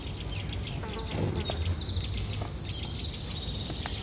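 Birds chirping repeatedly in short, high calls, over faint rustling and soft clicks of soil being pressed by hand into a plastic grow bag.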